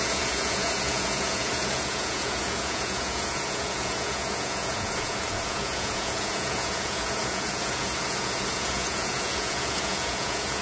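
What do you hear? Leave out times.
Chicken frying in oil in a stainless steel pan: a steady sizzle.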